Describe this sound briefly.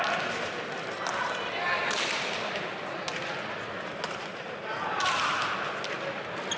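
Hand-pelota rally.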